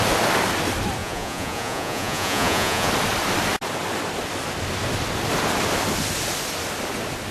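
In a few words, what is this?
ocean waves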